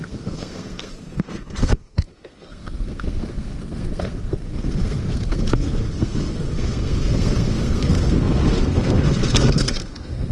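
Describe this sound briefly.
Mountain bike descending a dirt trail at speed: wind rushing over the camera microphone and tyres rumbling over the ground, with sharp knocks and rattles from the bike over bumps. The noise drops briefly a couple of times.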